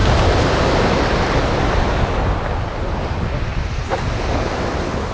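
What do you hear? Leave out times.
Wind buffeting the microphone over the steady wash of sea waves on a shingle beach.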